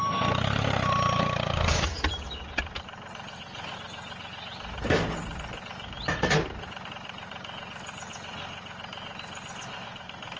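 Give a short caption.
Tractor engine sound running steadily.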